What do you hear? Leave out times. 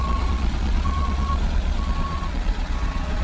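Peterbilt front-loader garbage truck with a Maxon body running on its natural-gas engine, its backup alarm beeping steadily over the low engine rumble.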